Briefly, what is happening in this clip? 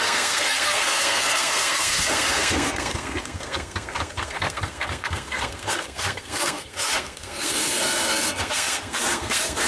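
1920 Huber steam traction engine with its cylinder cocks open.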